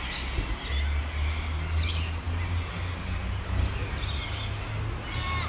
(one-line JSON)
{"title": "Pitt St, Waterloo NSW, Australia - Crows and pigeons", "date": "2020-07-10 20:00:00", "description": "Crows and pigeons feeding and flocking around the Waterloo Housing Estate, recorded with a Zoom pro mic.", "latitude": "-33.90", "longitude": "151.20", "altitude": "44", "timezone": "Australia/Sydney"}